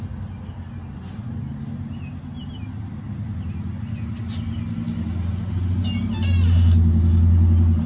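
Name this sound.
engine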